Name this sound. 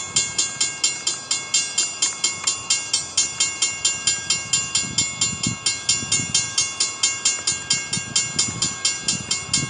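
crossing bell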